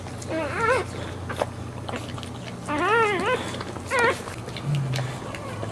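Newborn Boxer puppy crying in short high squeals that rise and fall, three times: about half a second in, around three seconds, and just after four. Between the cries come wet clicks of the mother Boxer licking it clean.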